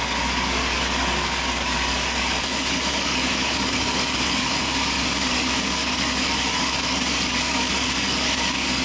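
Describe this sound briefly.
Large vertical band sawmill running steadily, its blade sawing lengthwise through a log as the log is fed past on the carriage.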